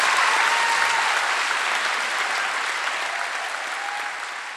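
Theatre audience applauding at the end of a spoken-word reading, the applause slowly dying away.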